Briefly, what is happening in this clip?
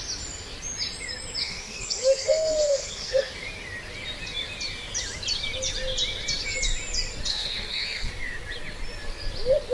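Spring chorus of several songbirds singing over one another in rapid chirps and trills, with a steady low background rumble underneath.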